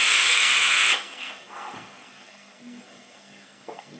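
A DJV RDTA rebuildable atomizer on a HotCig G217 box mod, fired at 70 watts while being drawn on: a steady hiss of air pulled through the atomizer over the heated coil, which stops about a second in.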